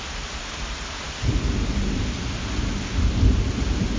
Soundscapes > Nature
Rain with distant thunder
lightning, rain, storm, thunder, weather